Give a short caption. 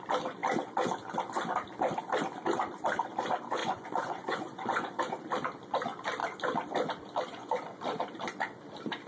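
Dog lapping water from a metal bowl.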